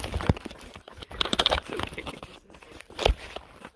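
Crinkling, rustling handling noise right at the camera's microphone, in loud irregular bursts with sharp crackles.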